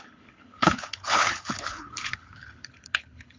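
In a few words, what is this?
footsteps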